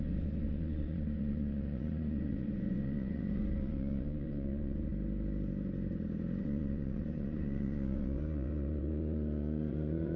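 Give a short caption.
Race motorcycle engine running steadily at idle.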